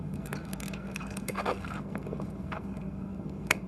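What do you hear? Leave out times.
Scissors being worked in among a scooter's wiring to snip a zip tie: scattered small clicks and scrapes of the blades against plastic ties and wires, over a steady low hum.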